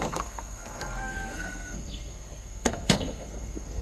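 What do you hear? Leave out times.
Insects trilling steadily at a high pitch, with scattered light knocks and clicks of bamboo poles being handled.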